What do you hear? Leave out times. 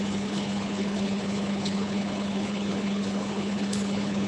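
Steady electrical hum from a running appliance, one constant low tone that never changes, with a few faint short clicks scattered through it.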